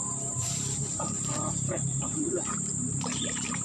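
Steady high-pitched chorus of insects, with scattered clicks and rustles of a rod and line being handled.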